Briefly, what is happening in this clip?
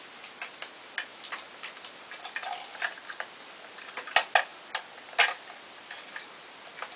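Irregular clicks, taps and light rattles of small hard plastic parts and packets being picked up and handled, some in quick clusters.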